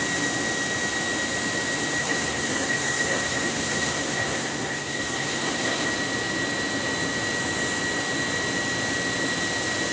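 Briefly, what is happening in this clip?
A small gas turbine running steadily beside a parked P-3C Orion whose propeller engines are shut down: a constant high-pitched whine over an even rushing noise.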